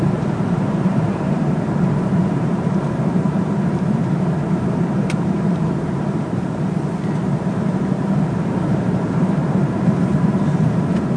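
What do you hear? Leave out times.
Steady road and engine rumble inside a moving car's cabin, a low, even drone with no change in pace.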